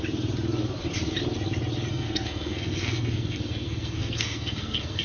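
A small knife cutting and peeling the skin off a green banana, a few short sharp cuts, over a steady low mechanical hum like a motor running.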